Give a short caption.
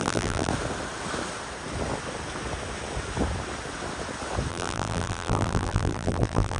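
Wind gusting against the microphone in uneven low rumbles, over a steady wash of choppy inlet water.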